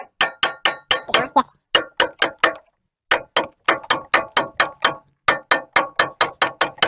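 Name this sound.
hammer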